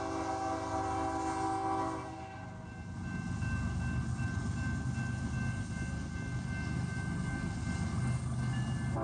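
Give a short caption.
BNSF freight train's diesel locomotive sounding its multi-chime air horn for a grade crossing: three blasts.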